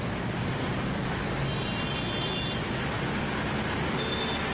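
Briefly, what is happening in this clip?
Steady din of heavy urban traffic, mostly motorcycles and cars, heard from within the traffic while moving along with it.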